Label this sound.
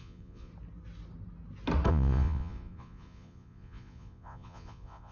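thump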